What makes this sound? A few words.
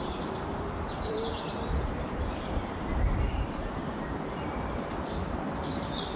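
songbird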